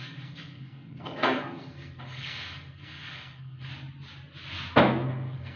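Camera handling noise as the camera is moved and set steady: rubbing, then two sudden thumps, the second, about four and a half seconds in, the louder. A steady low hum runs underneath.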